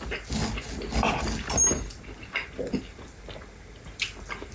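Soft, sparse chewing and wet mouth smacks from someone eating steak, with a couple of louder smacks about a second in and just before two seconds.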